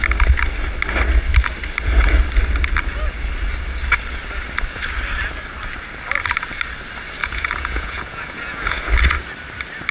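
A snowboard sliding and scraping over groomed snow, with a low wind rumble on the rider-mounted camera's microphone and a few sharp edge scrapes. The rumble stops near the end as the rider slows.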